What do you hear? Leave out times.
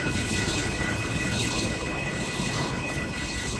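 Union Pacific intermodal train of double-stack container cars rolling past: a steady rumble and clatter of wheels on rail. A grade-crossing bell rings over it.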